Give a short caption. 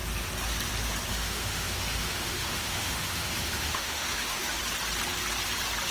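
Water bubbling up out of several ceramic urns in an urn fountain and trickling and splashing down their sides into a gravel basin.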